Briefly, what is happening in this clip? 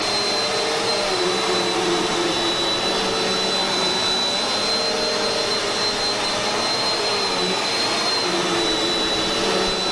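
Bissell PowerForce Helix upright vacuum cleaner running on thick carpet: a steady loud motor and suction whine with a thin high whistle.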